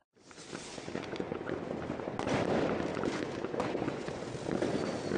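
Fireworks exploding: a dense crackling with scattered sharp bangs, the loudest about two and a half seconds in. It starts after a moment of silence.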